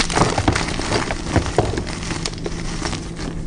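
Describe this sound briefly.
Hands crushing and crumbling a pressed block of gym chalk mixed with baby powder, cornstarch and baking soda: crisp crunching and crackling, with repeated dull thumps as chunks are squeezed and dropped into the loose powder.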